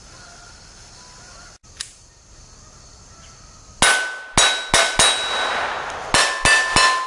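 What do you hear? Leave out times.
Smith & Wesson M&P 22 Compact .22 LR pistol firing ten shots in three quick strings (four, three, three), heard from beside the steel targets, with the steel plates ringing after the hits.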